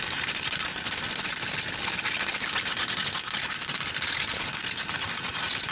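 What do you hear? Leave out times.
Hand file scraping along the cut edges of thin aluminium sheet in rapid repeated strokes, deburring the edges.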